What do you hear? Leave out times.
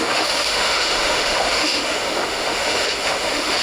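Rustling with scattered light knocks and clicks, like things being handled.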